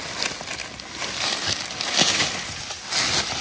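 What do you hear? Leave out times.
Dry fallen leaves and forest-floor litter rustling and crackling as they are disturbed, in irregular bursts.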